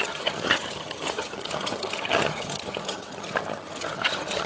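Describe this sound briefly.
Hard wheels of a plastic tricycle and a small training-wheel bike rolling over a concrete sidewalk: a continuous gritty crackle with many sharp clicks.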